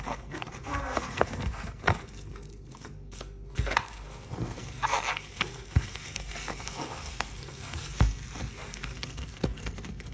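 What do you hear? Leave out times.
Plastic mailer and taped packaging being handled and unwrapped: irregular crinkling and rustling of thin black plastic and clear tape.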